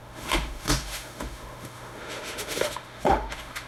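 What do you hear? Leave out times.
Hands opening a cardboard trading-card box and lifting out a card in a clear plastic holder: a run of sharp taps and knocks of cardboard and plastic.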